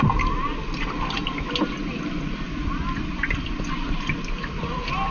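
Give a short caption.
Water sloshing and trickling in a boat's fish hold as a hand moves fish around in the ice water.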